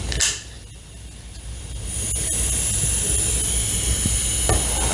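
Lexivon LX-770 butane soldering iron: a short sharp snap about half a second in, then from about two seconds a steady high hiss of butane gas burning to heat the tip.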